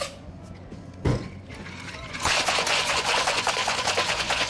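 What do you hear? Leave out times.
Ice in a metal cocktail shaker.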